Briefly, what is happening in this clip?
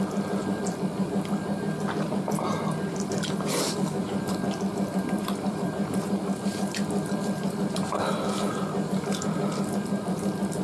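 Wet eating sounds: fingers squishing rice and curry on steel plates and chewing, with many small clicks and smacks over a steady low hum.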